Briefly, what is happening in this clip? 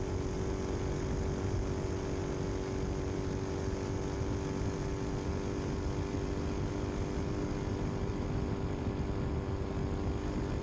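Race boat's 1600-plus horsepower twin-turbo V8 running hard and steady at speed, heard from right beside the open engine.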